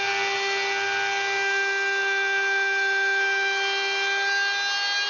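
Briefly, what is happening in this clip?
Handheld wood router running a flush-trim bit along the edge of a wooden cabinet panel, trimming it to a taper: a steady high-pitched motor whine that dips slightly in pitch a few times as the bit takes the cut.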